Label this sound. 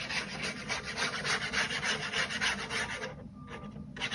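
glue bottle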